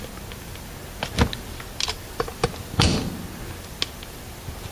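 A small metal pick tapping and scraping on the brass throttle plates of an Autolite 4100 carburetor, marking them before removal. It makes scattered light clicks, with one sharper click about three seconds in.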